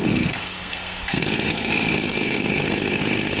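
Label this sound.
brush cutter engine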